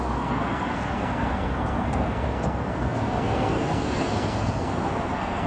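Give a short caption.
Road traffic: cars and trucks driving past on the road, as a steady rush that swells as vehicles go by.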